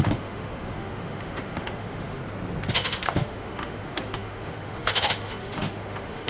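Cordless impact driver run in two short bursts, about two seconds apart, driving screws into the table's side apron. Between the bursts there are a few light clicks and knocks of handling over a steady low hum.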